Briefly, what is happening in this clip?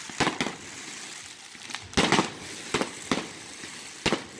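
Aerial fireworks display.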